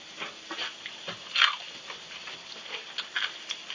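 Close-up chewing of a very crunchy deep-fried fish and corn fritter (a fish hush puppy): a run of short, crisp crackling crunches, with one louder crunch about one and a half seconds in.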